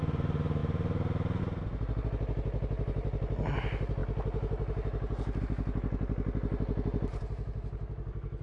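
Yamaha MT-03's 321 cc parallel-twin engine slows from low-speed running and settles into a steady idle about one and a half seconds in as the bike comes to a stop. A short, sharp noise comes about three and a half seconds in.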